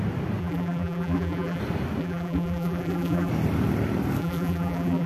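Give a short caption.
Steady road traffic noise: a continuous hum of passing cars at a busy intersection.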